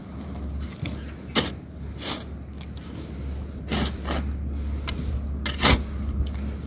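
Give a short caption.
Steel spade scooping and scraping loose soil and tipping it into a planting hole, backfilling around a sapling.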